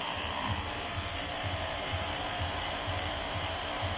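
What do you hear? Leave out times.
Corded electric pet hair clipper running with a steady buzz as it trims the fur around a small dog's muzzle and chin.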